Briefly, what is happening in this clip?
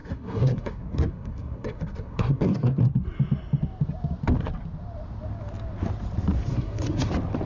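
Irregular knocks, thumps and clatter of plastic chemical buckets and cardboard boxes being handled in a pickup truck bed.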